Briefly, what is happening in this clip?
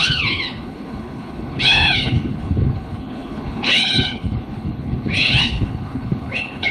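Indian ringneck parakeet calling over and over.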